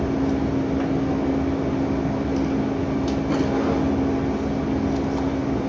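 A steady machine hum with one constant low tone, like a fan or appliance running, with a few faint light clicks twice near the middle and end.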